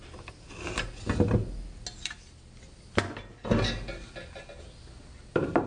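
Handling sounds of a metal speed square and wooden boards: a string of light knocks and metallic clinks as the square is moved and lifted off the board, with a quick cluster of clicks near the end.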